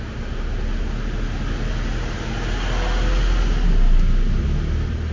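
Street traffic, with a motor vehicle passing close by: the noise swells to its loudest a little past the middle and then fades.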